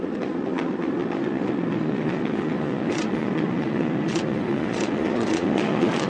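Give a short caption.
Diesel passenger train of stainless-steel cars approaching and passing close by: a steady engine drone and clicks of wheels over rail joints build into a loud rush of wheels on rail as the cars go by. It fades.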